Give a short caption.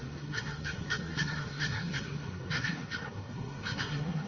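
Geese honking.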